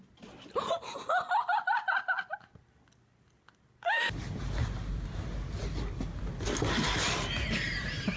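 A person giggling in quick, high-pitched bursts for about two seconds. Later a short rising sound is followed by a steady background hiss and hum.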